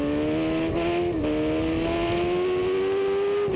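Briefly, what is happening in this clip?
Dyno-tuned Suzuki GSX-R1000 inline-four sportbike engine at racing speed, heard from the bike itself.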